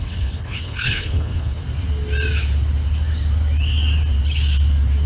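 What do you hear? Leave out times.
Green-winged saltator (trinca-ferro) singing.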